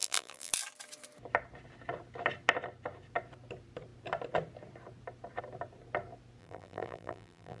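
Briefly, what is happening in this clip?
Irregular clicks, taps and knocks of bamboo furniture parts and metal bolts being fitted together and tightened with an Allen key.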